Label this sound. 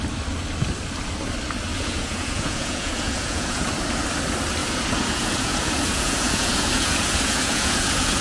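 sea waves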